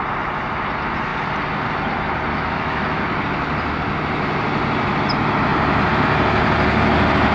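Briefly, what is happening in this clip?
Road traffic: a steady hiss of vehicles passing.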